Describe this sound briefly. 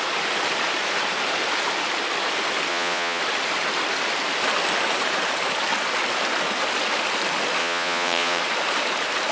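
Shallow rocky stream running and splashing over stones in small cascades, a steady rush of water with no change in level.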